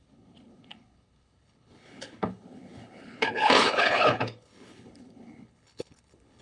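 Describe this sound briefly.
Handling noise from a plastic phone housing and small parts: a few light clicks.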